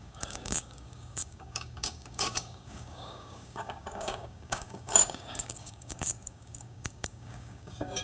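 Small steel bolts and washers clinking faintly as they are picked from a loose pile and handled, with scattered light clicks and taps of metal hardware against the press's side plate.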